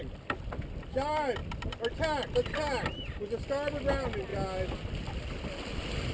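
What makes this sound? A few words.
sailboat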